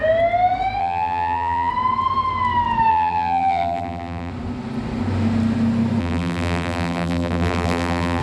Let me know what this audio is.
Sound effects > Vehicles
12s sound of ambulance siren